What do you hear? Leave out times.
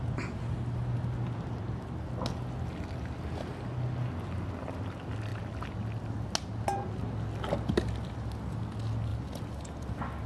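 Water poured from an enamel pot into glass jars of green beans, with a few sharp clinks.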